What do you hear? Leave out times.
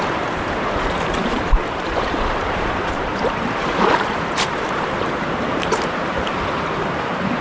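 River water rushing steadily.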